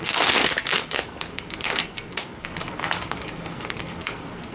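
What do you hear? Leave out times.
Thin plastic bags crinkling as they are handled, in short scattered crackles.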